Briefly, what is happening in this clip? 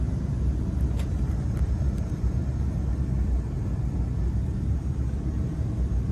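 Steady low rumble of an airplane's engines and rushing air, heard from inside the passenger cabin as the plane descends on approach.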